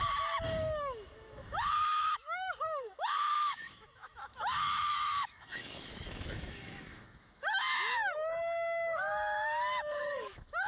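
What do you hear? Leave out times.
Two men screaming and yelling on a reverse-bungee slingshot ride, long loud yells that slide up and down in pitch, some held, others short whoops, with short rushes of noise between them.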